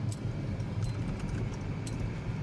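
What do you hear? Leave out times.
Car cabin noise while driving: a steady low road rumble with dangling keys jingling and clicking throughout as the car rides over the road.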